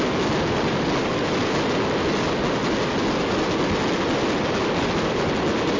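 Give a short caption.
Fireworks display going off overhead.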